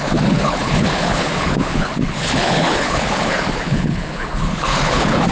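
Small waves washing up at the water's edge of a sandy beach, swelling twice into a hiss about two and four and a half seconds in, with wind buffeting the microphone throughout.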